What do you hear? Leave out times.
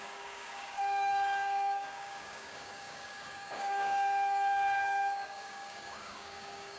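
CNC router spindle running with a steady high-pitched whine and a hiss of cutting as its small bit carves grooves into a wood panel.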